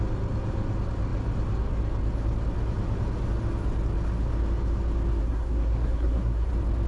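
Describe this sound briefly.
Steady road noise of a car driving at highway speed: a continuous low rumble of tyres and engine with a hiss above it.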